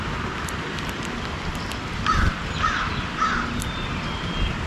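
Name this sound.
crow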